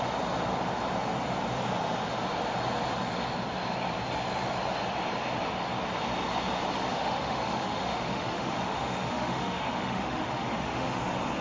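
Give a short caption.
Boeing 737-900ER's CFM56-7B turbofan engines on final approach and touchdown: a steady jet rumble with a thin high whine over it.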